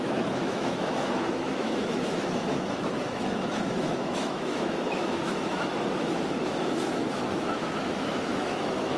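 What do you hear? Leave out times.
Intermodal freight train of pocket wagons loaded with semi-trailers rolling past close by.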